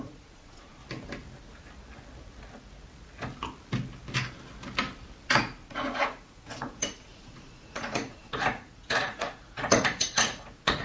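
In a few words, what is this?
lathe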